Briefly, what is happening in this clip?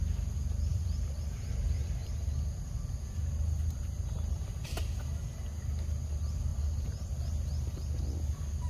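Outdoor ambience.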